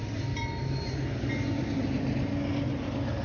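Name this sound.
freight train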